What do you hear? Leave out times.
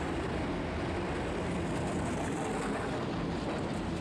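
Freight cars rolling past at speed: a loud, steady rumble of steel wheels on rail that goes on without a break.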